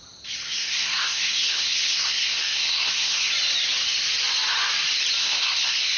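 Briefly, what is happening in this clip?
Tropical forest ambience with scattered bird calls over a steady high-pitched whine.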